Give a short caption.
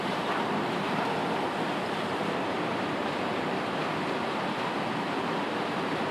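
Steady, loud rushing roar of a blast furnace tap hole blowing out hot metal and gas during casting.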